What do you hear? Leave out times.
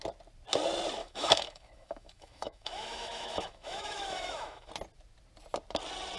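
Screwdriver driving the case screws into the plastic housing of a Schumacher battery maintainer.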